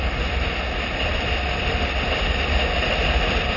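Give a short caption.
Honda XRE 300's single-cylinder engine running at road speed on a dirt road, with wind rushing over the microphone.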